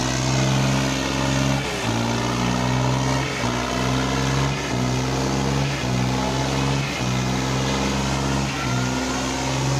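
Diesel engine of a modified Swaraj 855 tractor running hard under heavy load while dragging a disc harrow through dirt. Its note is steady but dips briefly every second or two.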